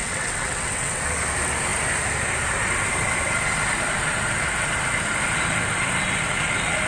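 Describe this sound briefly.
Steady outdoor background noise: an even hiss with faint high steady tones and no distinct events.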